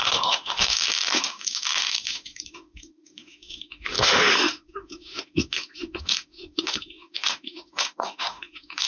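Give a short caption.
A person biting into and chewing a cream-filled croissant, the flaky pastry crunching: four loud crunchy bites spread through the clip, with chewing and small crackles between them.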